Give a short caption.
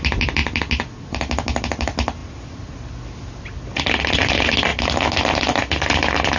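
Fast typing on a homemade mechanical keyboard with a cardboard base, many rapid keystrokes. It comes in three short runs.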